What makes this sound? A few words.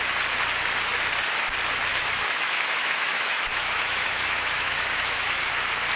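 audience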